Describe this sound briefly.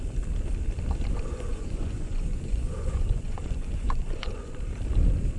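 Mountain bike riding down a rough dirt trail, heard from a helmet-mounted action camera: a steady low rumble of wind on the microphone and tyres over dirt and leaves, with frequent sharp clicks and rattles from the bike over bumps.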